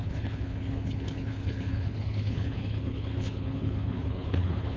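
Ferry's engine running with a steady low drone and a constant hum.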